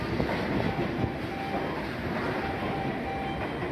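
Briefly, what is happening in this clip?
Sotetsu new 7000 series electric commuter train pulling in along the platform and slowing, its wheels clattering over the rail joints.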